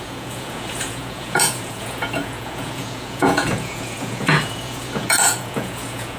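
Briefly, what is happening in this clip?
A metal fork clinking against a glass plate while mixing instant noodles with their sauce.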